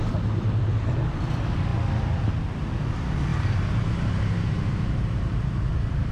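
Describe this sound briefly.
A motor scooter being ridden along a road: its small engine running under a steady, loud rush of wind on the microphone.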